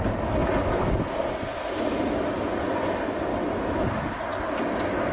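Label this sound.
wind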